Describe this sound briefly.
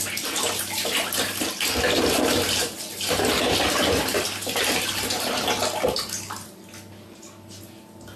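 Kitchen tap running into a steel sink while hands are washed under it, the water splashing.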